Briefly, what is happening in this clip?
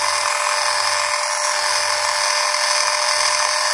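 Electric facial cleansing brush with a bristle brush head buzzing steadily against the skin.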